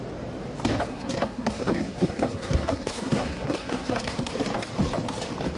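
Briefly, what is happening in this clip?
Table tennis rally.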